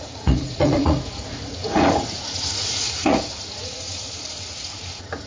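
Spice-coated boiled quail eggs sizzling in hot oil in a frying pan, with a spatula knocking against the pan several times, sharpest about three seconds in.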